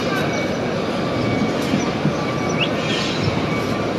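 Large crowd walking and talking close around: a steady murmur of many overlapping voices, with no single voice or sudden sound standing out.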